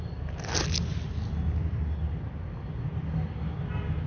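A brief rustle of saree cloth and measuring tape being handled about half a second in, over a steady low hum.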